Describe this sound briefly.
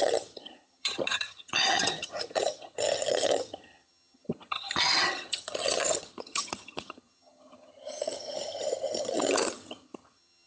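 Slurping hot soup straight from the rim of a small aluminium pot: several separate slurps with short pauses between.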